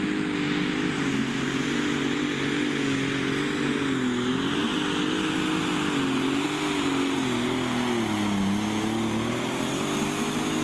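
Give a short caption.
Limited super stock pulling tractor's turbocharged diesel engine running flat out under full load while dragging the weight sled, its pitch wavering up and down.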